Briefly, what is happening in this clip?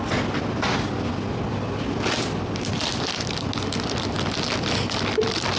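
Kitchen clatter.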